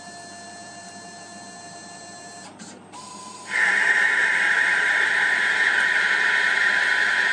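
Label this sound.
CNC lathe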